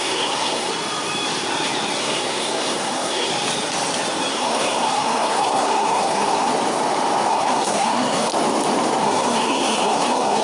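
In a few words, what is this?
ambient noise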